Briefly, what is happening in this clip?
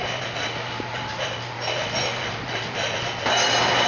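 Powered hangar door lifting open: a steady motor hum with metal grinding and high squeals from the moving door, loudest in two stretches.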